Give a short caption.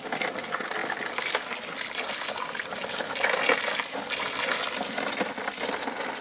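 Boiling water being poured into a container for a caustic soda paint-stripping bath.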